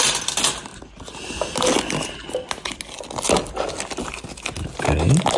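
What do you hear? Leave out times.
Clear plastic film wrap being torn and peeled off a cardboard box, with irregular crinkling and crackling.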